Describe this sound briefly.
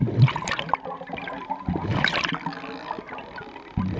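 Scuba diver breathing through a regulator underwater.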